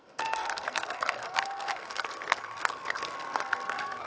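Crowd applauding, starting suddenly about half a second in, with a few long held calls heard over the dense clapping.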